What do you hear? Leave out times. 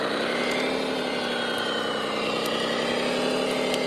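Radio-controlled Caterpillar D9 model bulldozer running through mud, giving a steady engine-like drone that wavers gently in pitch.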